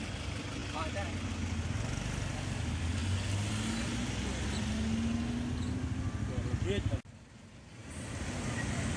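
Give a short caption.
Steady city street traffic, with motor vehicle engines running and passing, under people talking.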